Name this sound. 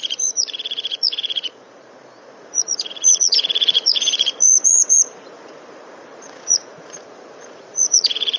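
songbird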